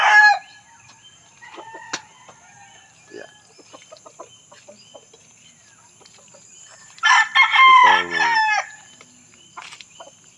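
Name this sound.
rooster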